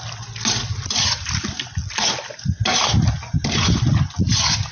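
A metal spatula stirring thick, sticky halwa in a metal karahi: a run of irregular scraping strokes against the pan. It cuts off abruptly near the end.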